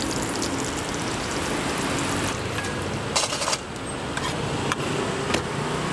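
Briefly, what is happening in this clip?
Steady noise of road traffic passing close to a street-food stall, with a few sharp clicks and knocks of utensils on the stall's metal counter and wooden board.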